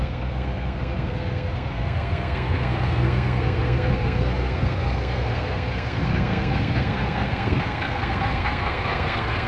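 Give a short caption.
Vintage single-deck bus and wartime military vehicles (an armoured scout car and a Jeep) driving slowly past over cobbles, engines running steadily.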